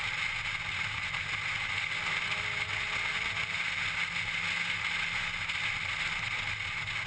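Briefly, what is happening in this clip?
Steady engine, tyre and wind noise inside the cabin of a car driving at speed, with faint slow changes in pitch as the engine speed varies.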